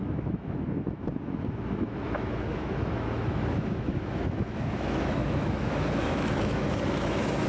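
Diesel-hauled passenger train approaching on the track, its locomotive and wheel noise building steadily over the last few seconds, with wind buffeting the microphone.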